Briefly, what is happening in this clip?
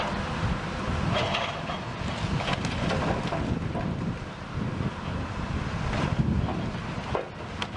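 High-reach demolition excavator breaking down a brick building: its engine rumbles steadily while brick and timber crack, clatter and fall, with several louder crashes along the way.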